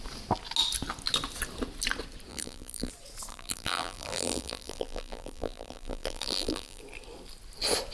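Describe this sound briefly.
Close-miked eating of spice-coated shellfish: shells cracking and tearing by hand, with wet chewing and lip smacking. The crackles come irregularly and closely spaced.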